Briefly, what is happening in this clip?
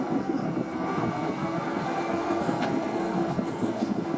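Timberpro TF840B forwarder's diesel engine running under load as its hydraulic crane works, with a steady hum that grows slowly louder. A single sharp knock comes late on.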